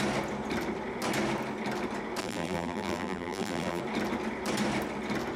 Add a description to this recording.
werkhalle - kettenherstellung - maschine 05, aufnahme mit direktmikrophonie stereo, soundmap nrw - social ambiences - sound in public spaces - in & outdoor nearfield recordings